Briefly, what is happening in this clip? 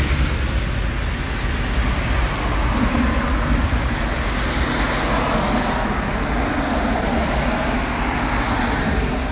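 Outdoor road traffic noise: a steady low rumble of traffic with a few vehicles swelling past now and then.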